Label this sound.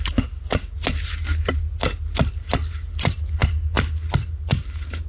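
saw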